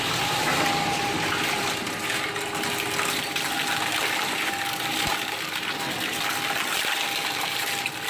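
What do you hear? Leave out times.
Twin-shaft circuit board shredder running and crunching scrap circuit boards.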